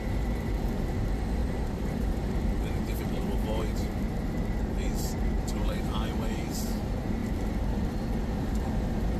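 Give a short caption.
Steady engine and road rumble heard from inside a semi-truck's cab while driving, with occasional faint clicks and rattles.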